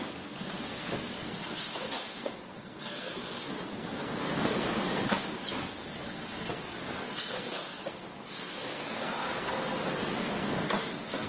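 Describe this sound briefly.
Automatic PET bottle stretch blow moulding machine running.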